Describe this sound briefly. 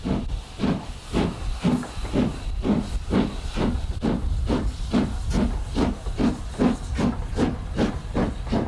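Southern Railway N15 King Arthur class 4-6-0 No. 777 Sir Lamiel pulling away with a train of coaches: sharp, regular exhaust beats from its chimney that quicken steadily as it gathers speed.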